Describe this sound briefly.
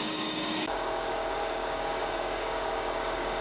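AtomStack Hurricane 55 W CO2 laser cutter running a cut.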